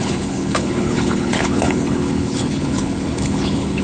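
A few light clicks and snaps from hands picking among tomato plants, over a steady low hum.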